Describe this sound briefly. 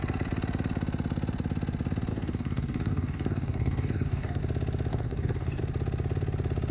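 2018 Kawasaki KX250F's single-cylinder four-stroke engine through a full Yoshimura exhaust, idling steadily.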